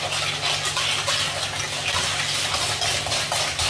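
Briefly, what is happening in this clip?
Wire balloon whisk beating eggs, sugar and softened butter in a ceramic bowl: a steady, rapid clicking and scraping of the wires against the bowl.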